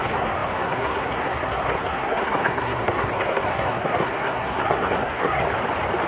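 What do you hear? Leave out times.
Shallow creek water running steadily over stones.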